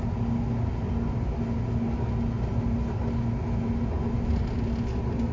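Light rail train running along an elevated track, heard from inside the car: a steady low rumble of wheels on rails with a constant hum.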